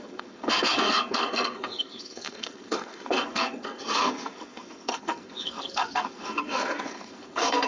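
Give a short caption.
A 7½-inch-gauge live-steam miniature train.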